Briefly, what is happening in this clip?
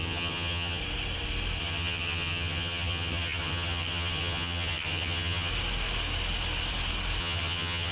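Steady outdoor background noise: a low rumble under an even high hiss.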